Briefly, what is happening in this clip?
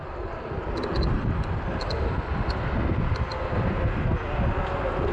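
Wind buffeting the microphone and road noise from a Zero 10x electric scooter riding at speed, with a faint steady whine underneath and a few light ticks.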